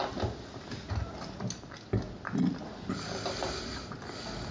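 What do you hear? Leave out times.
Flame point Siamese cat eating from a plastic bowl: faint, irregular chewing clicks.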